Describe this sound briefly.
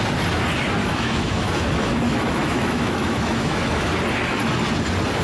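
Container freight train's wagons passing close by: a loud, steady rumble of steel wheels on the rails.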